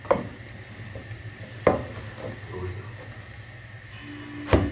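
Slotted metal spoon knocking against a frying pan three times, sharp short clinks, over the steady sizzle of puff-puff dough balls deep-frying in sunflower oil.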